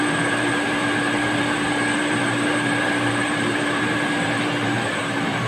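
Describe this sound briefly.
Water pump and its pipework running.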